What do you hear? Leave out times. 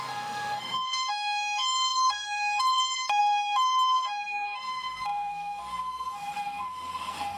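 Fire engines' two-tone sirens alternating high and low notes, over truck engine noise as a fire truck passes close by.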